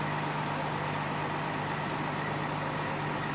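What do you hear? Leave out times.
Fire engine's diesel engine running steadily at close range: a loud, unchanging drone with a constant hum.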